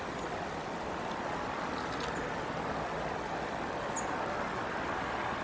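Steady outdoor background noise, an even low rumble and hiss, with one brief high chirp about four seconds in.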